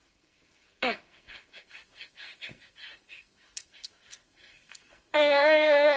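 A baby makes soft, quick mouth and breathing noises while sucking a pacifier, about three a second, after a brief falling squeak about a second in. Near the end a loud, steady voiced note is held for about a second.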